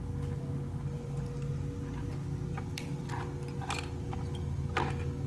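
A few small sharp clicks of plastic turn-signal wire connectors being handled and pushed together, the last a half, about four and a half seconds in, the loudest, over a steady low background hum.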